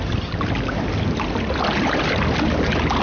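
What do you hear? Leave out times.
A large Atlantic halibut thrashing at the surface on the line, splashing water.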